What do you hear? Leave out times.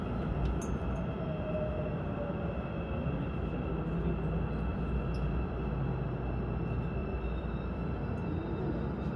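Airport Railroad commuter train running through a tunnel, heard from inside the car: a steady rumble of wheels and traction motors with a high steady tone.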